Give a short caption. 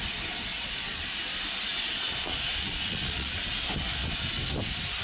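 Steam hissing from LNER A4 Pacific locomotive 4464 'Bittern' as the train rolls slowly past at low speed, growing louder as the engine draws near.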